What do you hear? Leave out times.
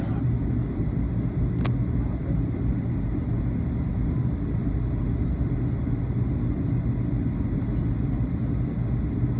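Steady low rumble of jet engines and rushing air heard inside a jet airliner's cabin on approach to landing.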